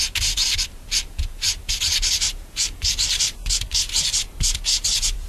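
Pen scratching across paper in short, irregular strokes, a few a second, as in writing out words by hand.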